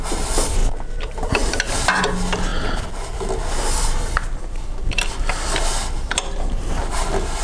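12-valve Cummins diesel being rolled over by hand with a wrench on the alternator pulley, turning the engine through the belt: scattered metallic clicks and rubbing from the tool and the slowly turning engine.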